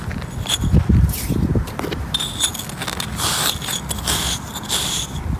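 Grooming block (Slick 'n Easy) scraping in repeated strokes over a horse's shedding winter coat. A few low thumps come about half a second in.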